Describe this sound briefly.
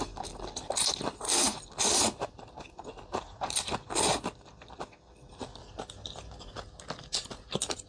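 Close-miked mouth sounds of a person eating rice-noodle soup: steady crunchy chewing.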